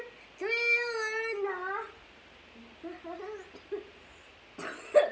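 A young boy singing two long held notes in a high child's voice, then softer vocal sounds, and a short, loud breathy vocal burst about four and a half seconds in.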